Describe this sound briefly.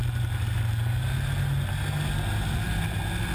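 Snowmobile engine running steadily under way.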